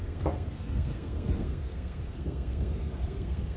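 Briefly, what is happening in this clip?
Steady low rumble of outdoor field ambience over a flooded street, with a few faint knocks early on.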